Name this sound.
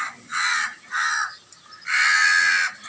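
crow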